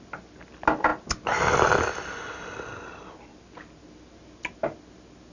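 A man swallows a shot of soju with a few small gulping clicks, then lets out a long, breathy exhale that fades away over about two seconds. Two light clicks follow near the end.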